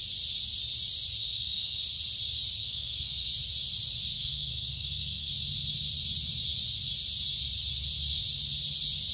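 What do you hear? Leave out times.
A chorus of cicadas: a steady, unbroken high-pitched drone.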